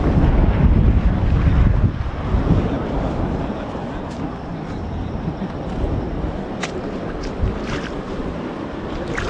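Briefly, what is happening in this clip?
Wind buffeting the camera microphone: a continuous rushing noise.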